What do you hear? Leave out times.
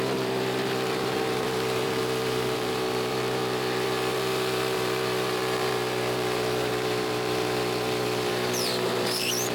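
Engine of the vehicle carrying the camera, running at a nearly constant speed while travelling downhill, a steady even hum with little change in pitch.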